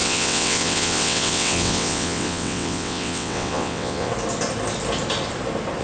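Kitchen faucet running into a stainless sink, its flow dying away about two seconds in as the house's remote-controlled main shut-off valve closes and the water pressure drops, leaving a few faint drips.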